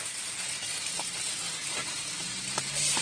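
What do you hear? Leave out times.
Hand scrubbing soap foam over a car's rubber footwell floor.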